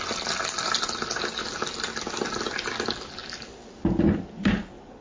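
Boiled water poured into a saucepan of dried hibiscus flowers and madder root, filling steadily for about three and a half seconds and then stopping. Two heavy thumps follow near the end.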